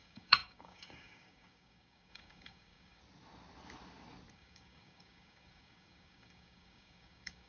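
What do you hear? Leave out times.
Pick and tension wrench working the pins of a dimple lock: scattered small metallic clicks and faint scraping.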